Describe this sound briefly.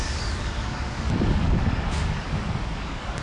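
Wind buffeting the microphone in uneven gusts.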